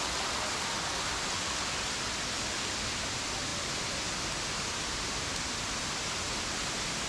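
Taytay Falls: the loud, steady rush of water pouring down the falls, with no breaks or changes.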